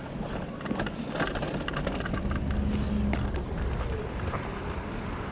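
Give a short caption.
Riding an electric scooter: a steady rumble of wind on the microphone and road noise.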